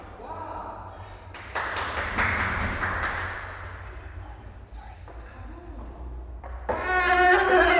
Lxfactory-arthobler, Lisbon, moving piano
Lisbon, Portugal, 6 October 2010, 23:55